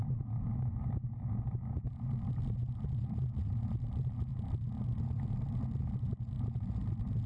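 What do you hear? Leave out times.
Loud, steady wind rumble on a bicycle-mounted GoPro's microphone from riding at racing speed.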